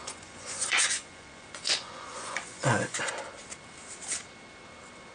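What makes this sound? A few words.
booster pack wrapper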